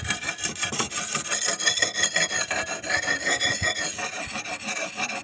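A hand-held whetstone rubbed in quick back-and-forth strokes along the wetted steel edge of an MCK dodos, a palm-oil harvesting chisel blade, as it is sharpened: a steady gritty scraping of stone on steel.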